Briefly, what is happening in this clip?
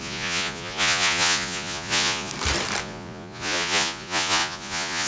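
Plastic packaging crinkling as a poly mailer bag and bubble wrap are handled and opened, in repeated bursts with short pauses.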